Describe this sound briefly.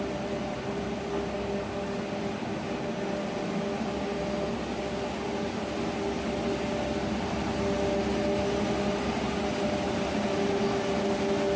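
Compact street-sweeper vehicle running with a steady whine, growing gradually louder as it approaches and passes directly below.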